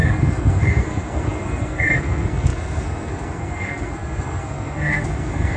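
Starlings calling from a tree: short single notes repeated about six times at irregular intervals, over a steady low rumble.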